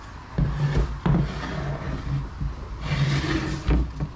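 A plywood board handled on a wooden workbench: two knocks as it is set down, a brief scraping slide as it is turned, then another knock.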